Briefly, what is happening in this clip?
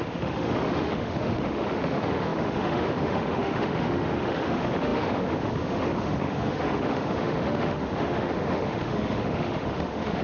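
Motorbike engine running under way on a hill climb, mixed with steady wind and road rush on the microphone.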